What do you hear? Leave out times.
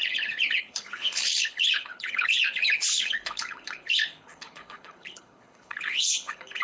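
Caged budgerigars chattering, a run of short, high chirps and squawks that come in clusters with brief pauses between them.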